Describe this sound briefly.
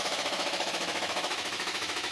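Hotpoint front-loading washing machine running loud with its drum spinning, a steady motor hum under heavy noise.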